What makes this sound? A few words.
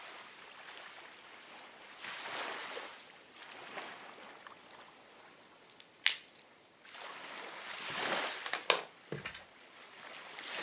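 water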